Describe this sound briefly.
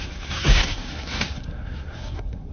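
Clear plastic shrink wrap being torn and crumpled off a laptop box.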